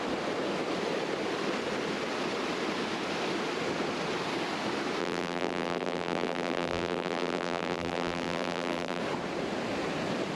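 Fast water rushing down a narrow stone-lined channel in a steady, loud rush.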